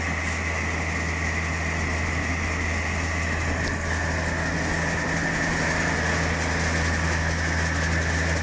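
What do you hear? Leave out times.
Diesel engine of a Kubota rice combine harvester running steadily.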